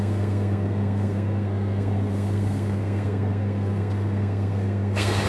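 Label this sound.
karate uniform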